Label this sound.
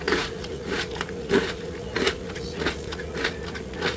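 chewing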